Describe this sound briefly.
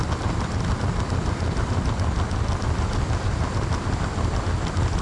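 Model railway train running along the track, heard from on board: a steady rumble of wheels on rail joints and the locomotive's motor.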